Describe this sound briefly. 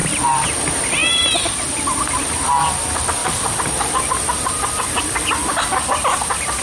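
Young Dorking chickens foraging, giving faint scattered chirps and short squawking calls.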